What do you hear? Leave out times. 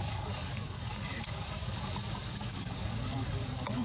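Insects calling.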